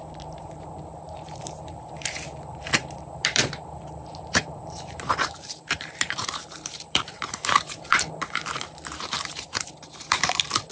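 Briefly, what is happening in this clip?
Glossy slime squeezed out of a plastic bottle and worked by hand, making irregular sticky pops and crackles.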